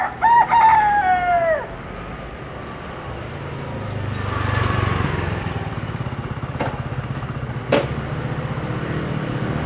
Ln., Sec., Lixing Rd., Sanchong Dist., New Taipei City - Morning market
In the Market, Chicken sounds
Sony Hi-MD MZ-RH1 +Sony ECM-MS907